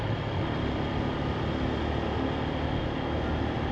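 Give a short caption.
Honda CB223S's air-cooled single-cylinder four-stroke engine running under way at cruising speed, its note swelling and easing a little, over a steady rush of road and wind noise.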